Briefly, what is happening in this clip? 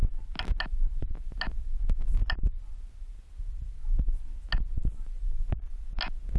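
Irregular short clicks from taps on a phone's on-screen keypad as a G-code line is typed, some coming in quick pairs and threes, over a steady low hum.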